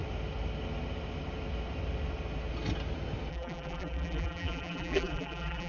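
Steady low mechanical rumble, with two faint clicks about three and five seconds in.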